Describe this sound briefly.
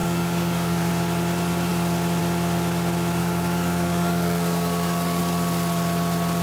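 Small outboard motor pushing a folding dinghy along at speed, running steadily.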